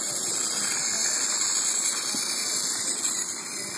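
Battery-powered TrackMaster James toy engine running close past the microphone: a steady whirring hiss from its small electric motor and wheels on the plastic track, loudest in the middle and easing a little near the end.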